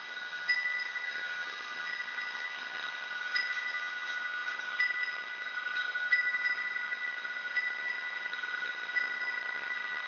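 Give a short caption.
Chimes ringing.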